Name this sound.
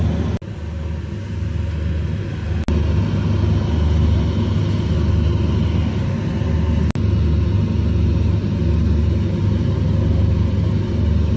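kitchen tongs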